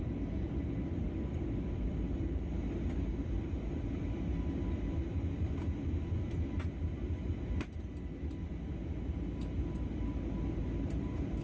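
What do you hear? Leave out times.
Airliner cabin noise in flight: the engines and rushing air making a loud, steady low drone, with a thin steady whine over it.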